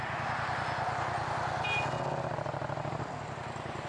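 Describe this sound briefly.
Yamaha MT-07's parallel-twin engine through a loud Tiger full exhaust system with decat headers, running at low speed in traffic. It holds a steady low note, broken by several short throttle blips.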